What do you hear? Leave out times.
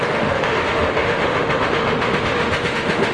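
Two steam locomotives double-heading, BR Standard 9F 2-10-0 No. 92212 leading and Black 5 No. 44767 behind, blatting hard as they work a train away, their exhaust beats getting louder as they near.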